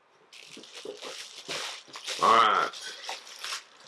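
Plastic bubble wrap rustling and crackling as a wrapped box is lifted out and handled. The sound starts about half a second in and runs as a string of short crinkles. About two and a half seconds in, a brief vocal exclamation is the loudest sound.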